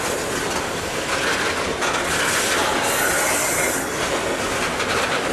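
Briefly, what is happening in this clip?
Loaded coal wagons of a long freight train rolling slowly along curving track, steel wheels screeching against the rails in repeated high-pitched bursts over a steady rolling rumble.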